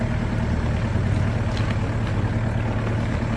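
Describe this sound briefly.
Off-road 4x4's diesel engine running steadily at low revs while crawling over rocky ground, with a few sharp ticks and knocks on top.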